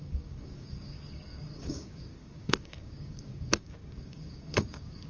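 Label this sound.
rooster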